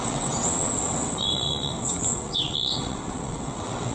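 A bird singing faintly: a few high, thin whistled notes, then a quick swooping phrase about two and a half seconds in, over low steady background noise.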